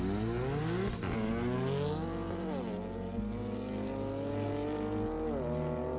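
Tuned BMW M3 F80's twin-turbo inline-six accelerating hard away, its exhaust note climbing in pitch through the gears with quick upshifts about a half, two and a half and five and a half seconds in, and growing duller as the car pulls away.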